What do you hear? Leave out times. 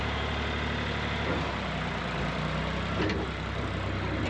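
Diesel-era loader tractor engine running steadily at idle.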